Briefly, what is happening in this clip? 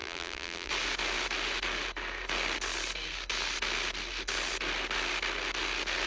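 Spirit box sweeping through radio stations.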